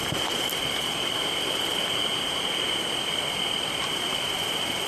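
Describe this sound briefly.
Steady chorus of night insects, a continuous high-pitched trill.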